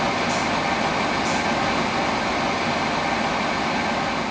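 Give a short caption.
Steady rushing hiss of air from a Dyson Pure Hot + Cool purifying fan heater running.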